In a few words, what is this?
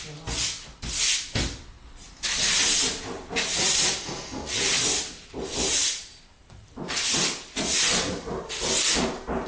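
broom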